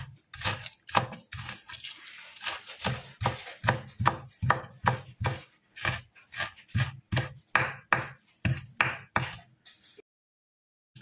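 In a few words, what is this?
knife chopping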